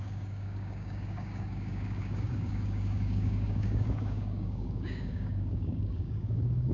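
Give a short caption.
Toyota Tacoma pickup's engine running and revving as it climbs a loose dirt slope, the pitch stepping up a few times.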